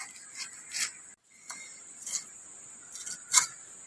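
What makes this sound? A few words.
knife chopping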